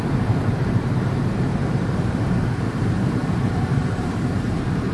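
Steady road noise heard from inside a car's cabin at highway speed: a low rumble of tyres and engine.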